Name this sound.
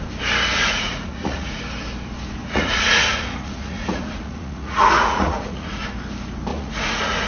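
breathing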